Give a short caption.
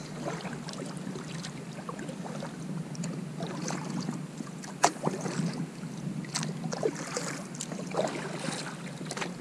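Kayak moving on a creek, with irregular splashes and drips from paddle strokes over a steady low rumble.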